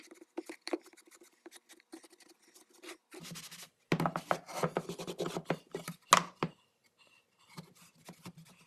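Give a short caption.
Cloth wiping and rubbing on a wooden box, with many scattered knocks and taps as the box is handled and set down.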